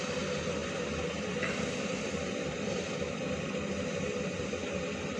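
Steady low hum with a hiss over it, unchanging throughout, with a faint short high sound about one and a half seconds in.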